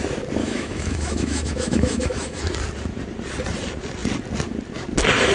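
Persian kitten purring faintly and steadily, with soft rustling close to the microphone. About four and a half seconds in there is one sharp knock, the loudest sound, followed by a brief rustle.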